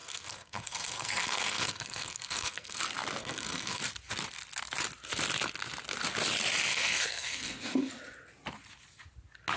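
Plastic shrink wrap on a DVD case being torn and peeled off, crinkling and crackling for several seconds. Near the end come a few sharp clicks as the plastic DVD case is snapped open.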